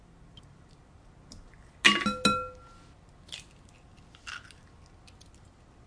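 An egg knocked twice against the rim of a glass mixing bowl, the bowl ringing briefly after each knock, followed by two soft crackles as the shell is pulled apart.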